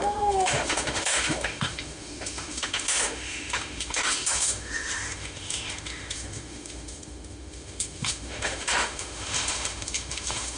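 Scattered light clicks and knocks of kitchen utensils and dishes, each a second or more apart.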